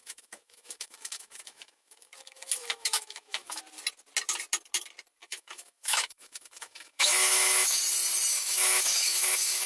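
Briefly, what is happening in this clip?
Light clicks and handling noises.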